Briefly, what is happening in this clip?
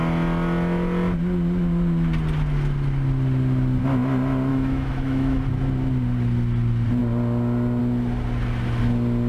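Race car engine heard from inside the cabin, pulling at steady revs on track.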